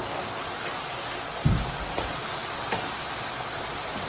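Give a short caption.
Shredded cabbage frying in a non-stick pan, a steady sizzling hiss, as it is stirred with a wooden spatula. There are a few light knocks of the spatula against the pan.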